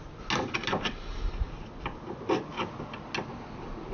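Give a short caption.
Irregular metallic knocks and clunks of a hand wrench working the flange nut on a Honda CR-V rear differential.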